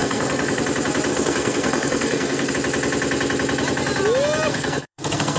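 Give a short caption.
Small river boat's engine running under way, a fast, even knocking beat that holds steady.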